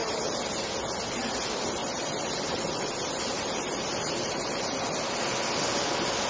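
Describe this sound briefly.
Automatic rotary bottling line for 500 ml plastic bottles running, its star wheels and conveyor making a steady, even machine noise with a faint steady hum.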